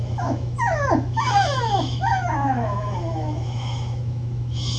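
Corgipoo puppy (corgi–poodle mix) whining in its crate: a run of high, falling cries, several close together in the first three seconds, then fading off. It is the crate crying of a new puppy.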